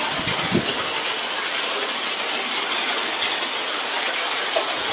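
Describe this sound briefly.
A jet of water gushing steadily into a shallow, half-filled tiled pool, splashing as it lands.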